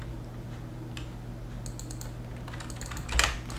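Typing on a computer keyboard: a few scattered keystrokes, then two short runs of quick clicks in the second half.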